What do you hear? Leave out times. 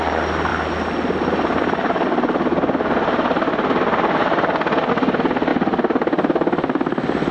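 UH-60J rescue helicopter's rotor and twin turboshaft engines running, a continuous loud noise that swells and eases a little.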